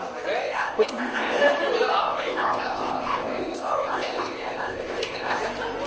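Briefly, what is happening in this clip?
Speech: several people talking over one another, a woman's voice among them.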